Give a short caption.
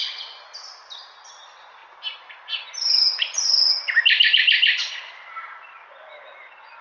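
Nightingale singing.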